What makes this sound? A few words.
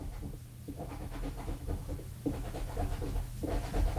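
lottery ticket scratching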